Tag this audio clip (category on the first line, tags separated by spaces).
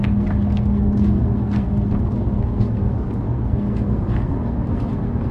Soundscapes > Urban
sidewalk chatting city soundscape traffic street field-recording people walking ambience pedestrian